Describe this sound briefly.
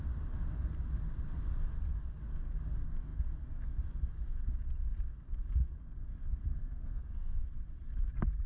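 Wind buffeting the microphone of a bike-mounted camera over the rolling and rattling of a mountain bike's tyres on a dirt and leaf-covered trail, a continuous rumbling noise.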